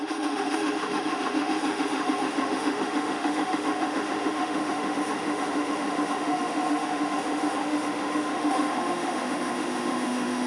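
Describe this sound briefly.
Chinese mini lathe turning steel, the tool taking a heavy cut: steady motor and gear whine under a dense hiss and crackle of hot chips coming off the work.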